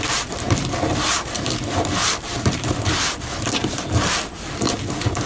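Deco mesh rustling and crinkling as it is gathered and scrunched into folds by hand: a run of soft, irregular rustles and small crackles.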